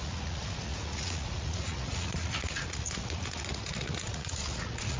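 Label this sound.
kindling fire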